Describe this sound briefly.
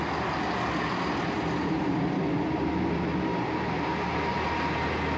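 A pair of coupled Class 158 diesel multiple units pull away and pass close by, their diesel engines running under power with a steady low drone.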